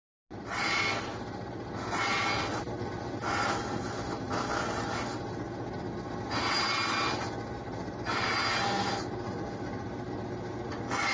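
Band saw running steadily, its blade cutting a small piece of wood in short bursts: about six cuts, each a second or less, between stretches of the machine running on its own.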